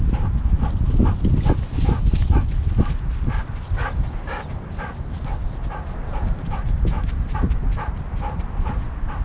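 Belgian Malinois moving with a camera strapped to its back: a quick, regular pulse of breathing and strides about three times a second, over a low rumble of wind and harness movement on the microphone.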